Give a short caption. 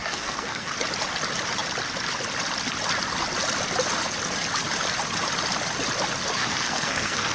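Stream running through gaps in its ice cover, recorded on a OnePlus Nord phone.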